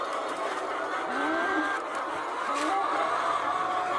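A large flock of caged laying hens clucking and cackling in a continuous din, with a few single hens' calls standing out over it.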